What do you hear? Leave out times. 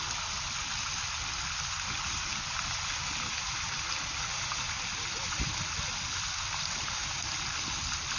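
Small fountain jets spraying into a pond and splashing steadily on the water.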